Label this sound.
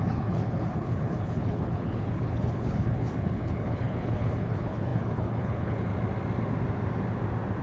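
engine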